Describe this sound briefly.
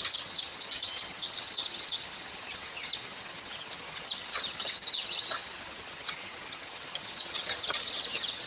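Songbirds singing in short, repeated chirping phrases over a steady hiss.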